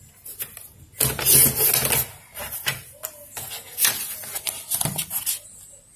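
Printed photos slid and shuffled by hand across a journal's paper pages: paper rustling and scraping with scattered light taps, loudest about one and a half seconds in.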